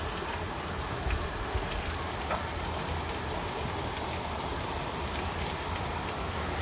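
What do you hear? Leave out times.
Rain falling steadily, an even hiss with scattered faint drop ticks.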